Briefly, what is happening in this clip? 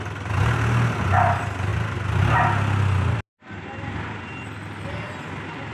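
A roll-on/roll-off hook-lift lorry's engine running steadily.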